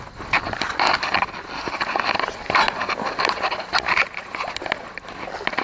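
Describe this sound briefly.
Footsteps and rustling of clothing and gear as a person walks through dry grass and litter on a roadside bank, uneven steps and brushing sounds throughout.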